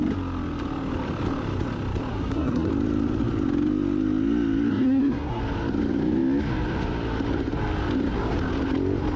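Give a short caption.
Off-road enduro motorcycle engine revving hard in repeated surges and easing off between them as the bike is ridden over the course.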